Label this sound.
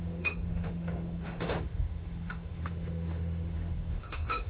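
metal parts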